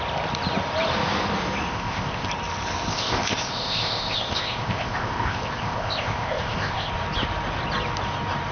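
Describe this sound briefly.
Hoofbeats of a Friesian horse trotting under a rider on a soft sand arena, a faint, uneven run of dull thuds.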